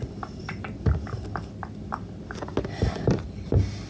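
Hands squeezing and handling a foam squishy toy against a tabletop: a run of small soft clicks, with a few dull knocks in the second half, the loudest near the end.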